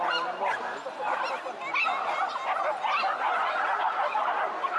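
Dogs barking and yipping over and over, many short barks overlapping.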